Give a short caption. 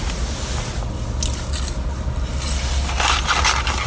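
Eating French fries: chewing, with the scrape and rustle of the paper fry carton in several bursts, over a steady low rumble inside a vehicle cabin.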